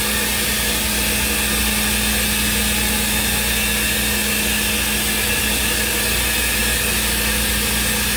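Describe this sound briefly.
Thermwood CNC router's spindle running steadily while its head machines a block: a constant high-speed whine with several steady tones over a hiss, unbroken throughout.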